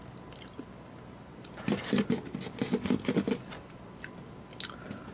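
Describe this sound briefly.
Close-up chewing of fried sweet and sour pork (tangsuyuk).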